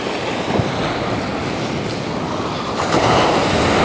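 Small surf washing in on a sandy beach, a steady wash that swells louder about three seconds in as a wave comes up the shore.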